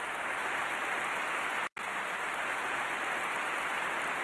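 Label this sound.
applause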